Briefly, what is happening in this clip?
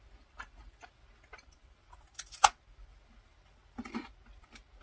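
Close-up chewing of a macaron: the crisp shell crunching.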